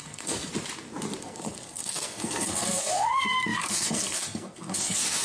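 Wrapping paper being torn and crinkled, with a loud stretch of ripping near the end. About two and a half seconds in, a child gives one short squeal that rises and falls in pitch.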